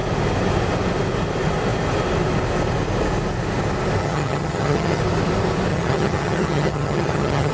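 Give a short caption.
Loud, steady drone of a helicopter in flight heard from inside its cabin, with engine, rotor and rushing air blended into one even noise.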